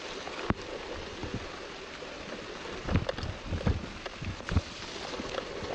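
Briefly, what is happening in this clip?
Mountain bike riding down a rough forest trail in the rain: a steady hiss of rain and tyre noise, with frequent knocks and rattles as the bike goes over rocks and roots.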